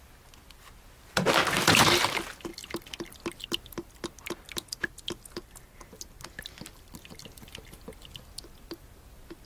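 A plastic water bottle tips over on a hard floor: a short, loud splash as the water gushes out, then a slowing run of drips that fades over a few seconds.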